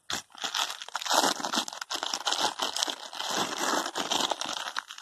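A plastic bag crinkling and rustling unevenly, as when a bag of salt is opened and handled.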